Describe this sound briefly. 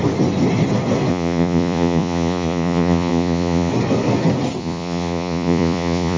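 Container freight train wagons rolling past close by, a steady rumble with the wheels clattering on the rails.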